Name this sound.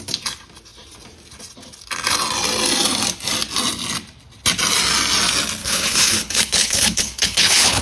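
masking tape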